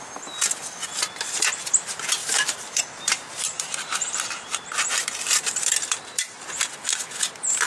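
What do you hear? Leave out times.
Irregular light clicks and clinks of small metal cook-kit pieces being handled, fitted together and set down on a table.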